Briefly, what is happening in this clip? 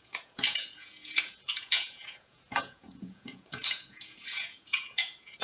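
Handheld metal lime squeezer being pressed over and over above a plastic bowl: irregular clacks and clicks of the hinged press, with short splashy squirts of lime juice.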